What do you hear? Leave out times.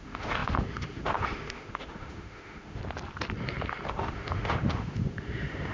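Footsteps crunching on a loose gravel path, an irregular series of steps.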